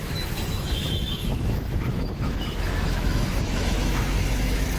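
Street traffic noise: a steady, loud rumble of passing motor vehicles.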